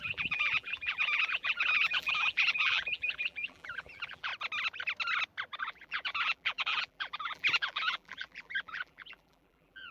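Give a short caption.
Rock bush quail calling: a rapid chatter of many short, repeated notes.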